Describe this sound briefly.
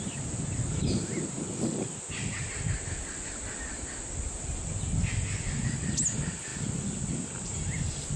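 Natural outdoor ambience: a steady high-pitched insect drone, with a bird calling several times over it and a low, uneven rumble underneath.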